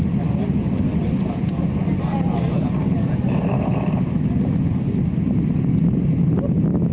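Distant Space Shuttle launch roar from Discovery's twin solid rocket boosters and three main engines: a steady, deep rumble with scattered sharp crackles.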